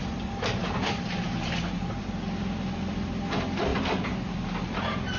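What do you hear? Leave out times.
Old Caterpillar excavator's diesel engine running steadily under load, with scattered clanks and knocks as the bucket digs and dumps wet mud into a dump truck.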